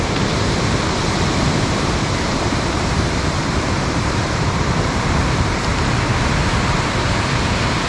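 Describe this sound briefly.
Wind buffeting the microphone in a steady low rumble, over the even rush of surf breaking on the beach.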